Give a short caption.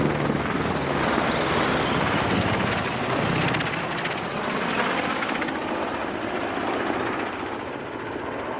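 Helicopter flying low overhead.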